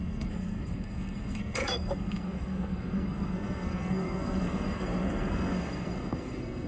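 A single sharp metallic clank about one and a half seconds in, as the heavy cast casing cover of the truck's gear housing is handled against the gears. Under it runs a steady engine rumble.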